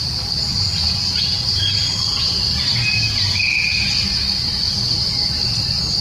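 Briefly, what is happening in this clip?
Steady high-pitched drone of forest insects.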